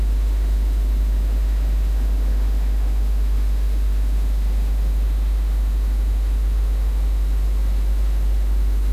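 Steady low rumble with a faint hum and an even hiss, unchanging throughout: background noise in the recording.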